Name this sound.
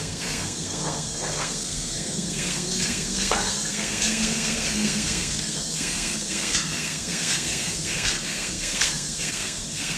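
spray paint can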